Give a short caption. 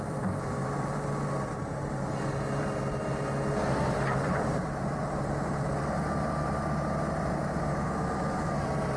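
Tracked hydraulic excavator's diesel engine running under work, with steady tones that shift in pitch now and then as the arm and bucket move.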